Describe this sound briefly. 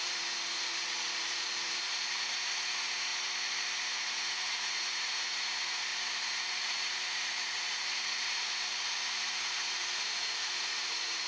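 Work Sharp Ken Onion Edition electric belt sharpener running steadily with a chisel being sharpened on its abrasive belt: a motor whine with a high tone over a steady hiss.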